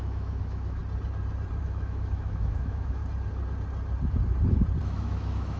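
Narrowboat engine running steadily at low revs, a constant low hum with a brief swell about three and a half seconds in.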